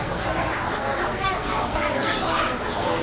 霧峰公有零售市場, Taichung City - traditional market
traditional market, traffic sound, vendors peddling, Binaural recordings, Sony PCM D100+ Soundman OKM II
Taichung City, Taiwan, 19 September 2017, ~10:00